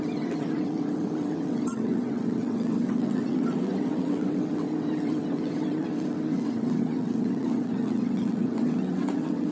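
An engine or motor running steadily with a low drone that dips and recovers in pitch a couple of times. There is a single sharp click about two seconds in.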